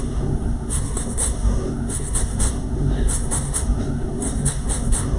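Limes being zested on a hand-held adjustable rasp zester: short scratchy scraping strokes of rind over the blade, about two a second.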